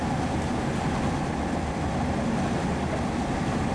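Steady running noise inside the passenger saloon of a Southeastern Class 465 Networker electric multiple unit travelling at speed, an even rumble with no breaks or clicks.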